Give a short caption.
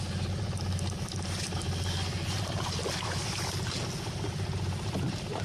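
Small outboard motor running at a steady idle, a low even hum, with a few light clicks over it.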